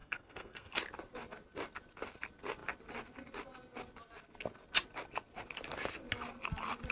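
Close-up eating sounds of a person chewing a mouthful of food with wet mouth clicks and lip smacks, a quick string of short sharp clicks, with a louder smack about half a second in and another about four and a half seconds in.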